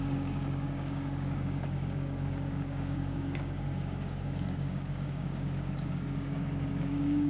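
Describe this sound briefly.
A farm loader's engine running steadily under light work.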